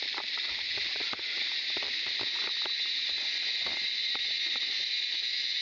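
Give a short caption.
A dense, steady, shrill chorus of forest insects, with faint scattered clicks beneath it.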